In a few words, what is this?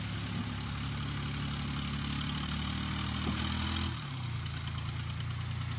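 road works truck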